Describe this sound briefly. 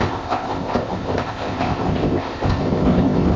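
Passenger train running along the line, heard from an open carriage window.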